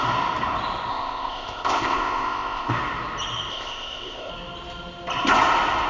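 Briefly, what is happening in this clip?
Racquetball rally: the hollow rubber ball cracking off racquets and the court walls, each hit ringing with a long echo in the enclosed court.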